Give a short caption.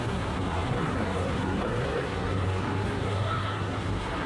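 Steady traffic and idling car-engine noise: a constant low hum under an even hiss, with faint voices in the background.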